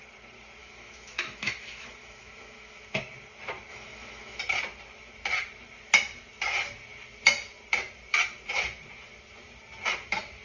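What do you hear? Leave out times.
A cooking utensil scraping and knocking against a pot as ground beef is stirred on the stove. The strokes come in quick, irregular runs: a few early on.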